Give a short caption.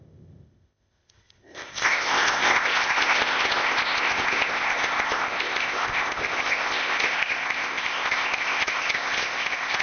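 The last chord of a grand piano dies away.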